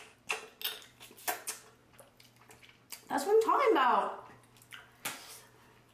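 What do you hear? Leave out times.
Close-miked boiled crawfish being peeled by hand.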